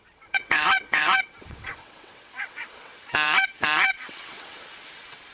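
Goose honks in pairs: two short honks about half a second in and two more about three seconds in.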